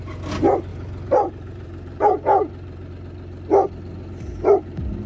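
A dog barking: six short single barks about a second apart, two of them in a quick pair, over a steady low hum.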